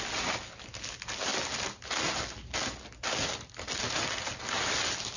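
Clear plastic packaging around a garment crinkling and rustling as it is handled, in irregular sharp bursts.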